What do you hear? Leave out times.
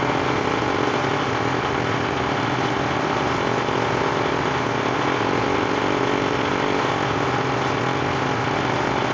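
Planer machine with a horizontal boring attachment running steadily, its chuck-held half-inch bit drilling holes into wooden table legs.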